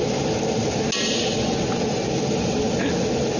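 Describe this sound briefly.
Metal spatula scraping and knocking against a wok during stir-frying, over the steady rush of a commercial gas wok burner.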